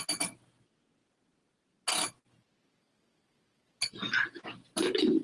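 Plastic flour container and bottle cap being handled as flour is tipped into the cap: a quick run of four light clicks, a single short scrape about one and a half seconds in, then a cluster of clicks and a louder clatter near the end.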